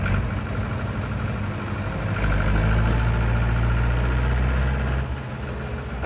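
Farm tractor's diesel engine running under load in deep mud. About two and a half seconds in it revs up and pulls harder for a few seconds, then eases, and it pulls hard again briefly near the end.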